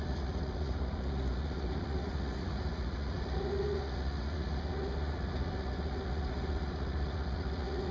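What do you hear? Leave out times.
John Deere combine harvesting corn: a steady mechanical drone from its engine and threshing machinery, with a constant hum that holds one pitch.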